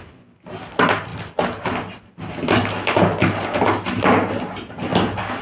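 Scissors cutting through a parcel's tape-and-plastic wrapping, the wrapping crinkling and tearing in irregular bursts with brief pauses.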